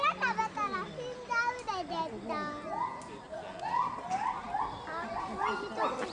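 Children's voices chattering and calling out, several high voices overlapping at once.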